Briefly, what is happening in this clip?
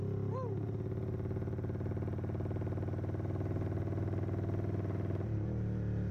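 Motorcycle engine running as the bike rides off.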